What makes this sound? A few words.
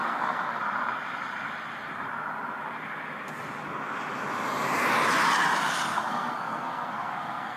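passing vehicle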